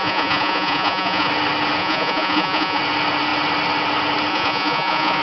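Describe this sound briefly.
A 320 × 750 CNC lathe cutting a metal part under flood coolant: a steady running noise of the spindle and cut, with a constant hum beneath it.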